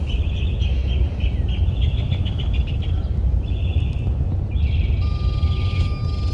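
Outdoor garden ambience: small birds chirping and twittering in bursts that come and go, over a low steady rumble.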